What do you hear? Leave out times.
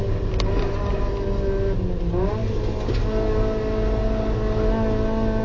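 Mazda MX-5 (NA) 1.8-litre four-cylinder engine driven hard on track, heard from inside the cabin. Its pitch climbs steadily through each gear and drops sharply several times at the shifts and braking points.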